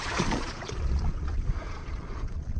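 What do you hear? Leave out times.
Hooked striped bass splashing in the rocky shallows as it is landed, heard over wind buffeting the microphone.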